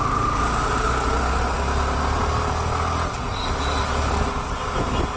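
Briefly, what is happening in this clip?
Riding a motorcycle through town traffic: a steady, heavy rumble of wind on the microphone mixed with the bike's engine and passing vehicles.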